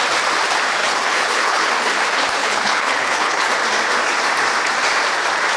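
A church congregation applauding steadily.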